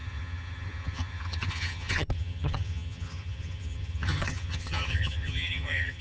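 Tractor engine running as a steady low rumble, first outside beside the hitched ripper, then, after a loud knock and a cut, heard from inside the cab under a man's voice.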